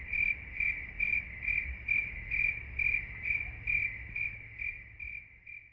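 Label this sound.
cricket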